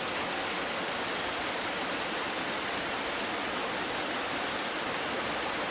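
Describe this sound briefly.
Water of a rocky waterfall stream rushing steadily over stones, an even, unbroken rush that stays at the same level throughout.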